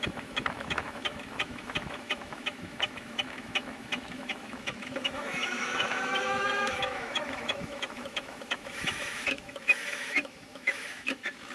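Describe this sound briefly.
Noise from a bicycle's back wheel while riding.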